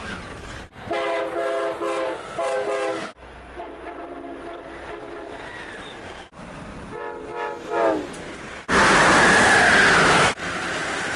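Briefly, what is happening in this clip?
A quick-cut series of passing Amtrak electric trains. First come several locomotive horn blasts in separate clips.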